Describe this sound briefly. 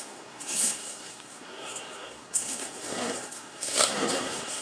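Kitchen knife digging and scraping into potting soil mixed with vermiculite, in short irregular gritty strokes.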